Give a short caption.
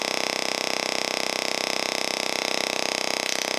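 Small desktop Tesla coil running, its spark discharge giving a steady buzz.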